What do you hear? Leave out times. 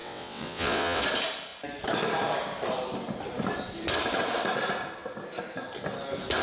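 A 220 kg barbell loaded with bumper plates being pulled and set back down on the lifting platform in quick speed-deadlift reps.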